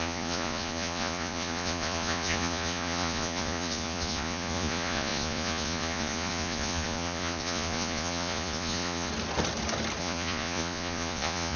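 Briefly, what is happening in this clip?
A fishing boat's engine running steadily under a constant hiss of spraying and splashing water, with a few short knocks.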